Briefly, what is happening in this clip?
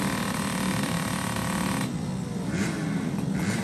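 Two-stroke drag-racing motorcycle engine running loud, its revs swinging up and down again and again as the throttle is blipped.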